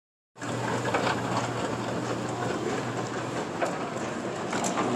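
Bowling alley din that cuts in suddenly about half a second in: a rolling rumble with scattered sharp clatters of balls and pins, over a steady low hum.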